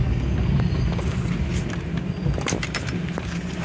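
Low, steady rumble of a car's engine heard inside the cabin as the car sits or rolls slowly, with two sharp clicks in the last couple of seconds.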